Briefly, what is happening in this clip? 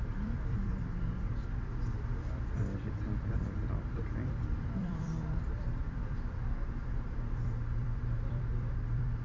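Inside a passenger train car stopped at a station: a steady low drone from the train, with passengers talking quietly in the background.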